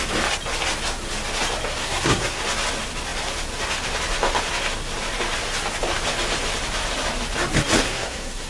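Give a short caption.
A Shave Revolution 26mm best badger shaving brush painting thick soap lather onto a stubbled face: a steady bristly rubbing, with a few short clicks.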